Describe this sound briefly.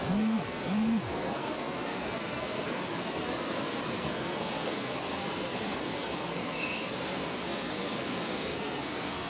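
Floodwater rushing in a steady, dense wash of noise.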